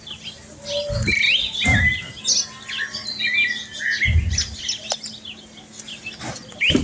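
Birds chirping and calling in the background: scattered short high chirps throughout, with a few soft low thumps in between.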